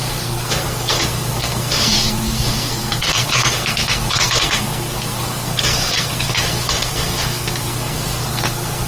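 Typing on a computer keyboard: short runs of keystrokes with pauses between them, over a steady low hum.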